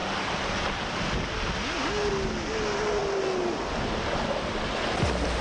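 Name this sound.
river rapids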